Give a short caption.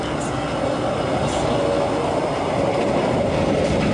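Distant engine noise.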